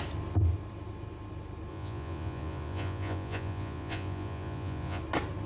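Tarot deck being shuffled by hand: scattered light card clicks and taps, with one louder thump under half a second in, over a steady low hum.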